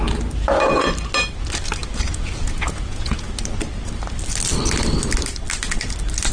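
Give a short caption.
Raw soy-sauce-marinated flower crab (ganjang gejang) being pulled apart by hand: its shell and legs cracking and tearing in dense runs of short crackles and snaps, with wet, squishing flesh.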